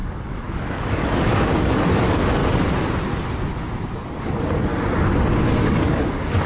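Ocean surf breaking on a sandy beach, a rushing wash that swells twice, the second surge the louder one near the end.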